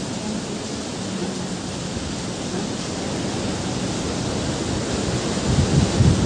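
Heavy monsoon rain pouring down in strong wind, a steady, even hiss.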